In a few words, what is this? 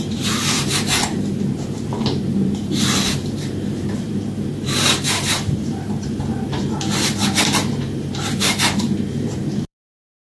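vegetable peeler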